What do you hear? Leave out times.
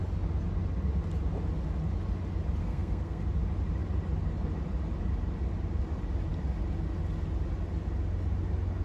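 Car ferry's engines running with a steady low rumble as it manoeuvres in to berth.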